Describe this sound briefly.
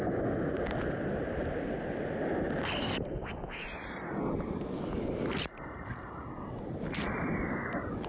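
Class 5 whitewater rapids rushing loudly around a kayak, a deep, dense rumble of churning water. Several sharp splashes break through as the boat and paddle hit waves.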